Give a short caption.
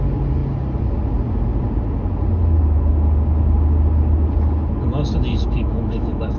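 Ford Crown Victoria's V8 engine and road noise from inside the cabin as the car pulls out onto the road and accelerates.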